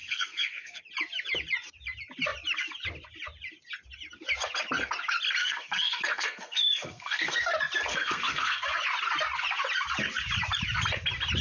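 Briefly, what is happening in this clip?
Chickens clucking and squawking in long, rapid stretches with a few short pauses, as hens are held and handled for a fowl typhoid vaccine injection.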